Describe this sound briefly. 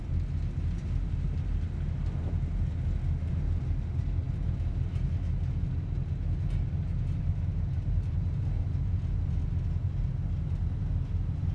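A sightseeing boat's engine running steadily while the boat is under way, heard as a constant deep rumble.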